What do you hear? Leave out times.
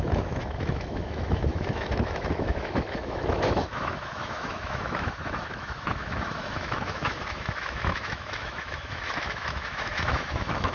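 A passenger train in motion, the Janta Express: a steady running rumble with wheels and coaches clattering over the rails.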